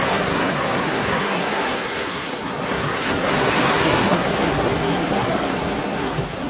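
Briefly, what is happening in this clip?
Sea waves breaking and washing up a sandy beach.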